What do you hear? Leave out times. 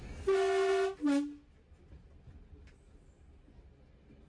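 Class 108 diesel railcar's two-tone horn sounded from the cab.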